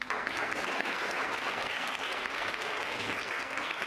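An audience applauding steadily, a dense patter of clapping that breaks out suddenly just after the start.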